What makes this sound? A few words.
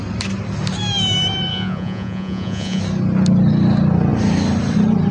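cat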